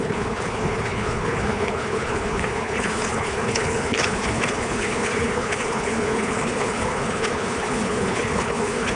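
Honey bees from a newly hived swarm buzzing around the open hive in a steady hum, with a few light clicks and taps as the wooden frames are handled.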